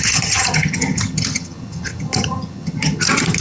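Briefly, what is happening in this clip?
Clear plastic packaging bag crinkling and rustling in irregular bursts as the small amplifier board inside it is handled and turned over.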